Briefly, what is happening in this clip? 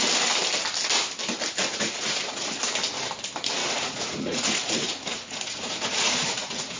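Kitchen handling noises: a plastic food bag rustling and crinkling.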